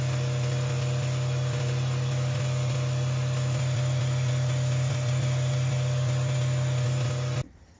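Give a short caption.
Metal lathe running with a steady low electric-motor hum while a carbide tool takes a pass along a spinning 12L14 steel test bar.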